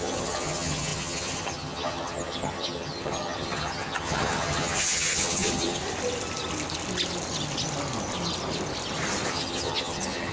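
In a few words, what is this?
animal call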